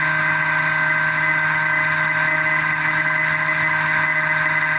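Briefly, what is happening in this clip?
Electric brushless motor and propeller of a Skywalker 1680 FPV plane in flight, heard from the camera on board: a steady, loud motor whine over wind noise.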